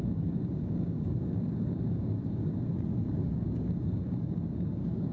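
Steady low rumble of an airliner's cabin in flight: engine and airflow noise heard from a seat by the wing.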